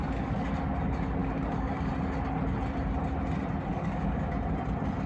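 Steady drone of a ship's engines and machinery: an unchanging hum over an even rumble.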